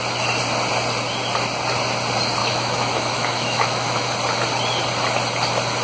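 Doberman lapping coconut water from a stainless steel bowl: faint, scattered wet laps and ticks of tongue against metal over a steady low hum.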